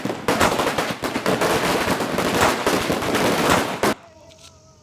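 A row of small firecrackers going off in a rapid, crackling string of bangs that stops suddenly about four seconds in.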